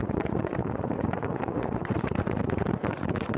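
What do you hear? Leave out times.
Wind buffeting the camera microphone, with the dense crackling rattle of a cyclocross bike ridden hard over rough grass and dirt.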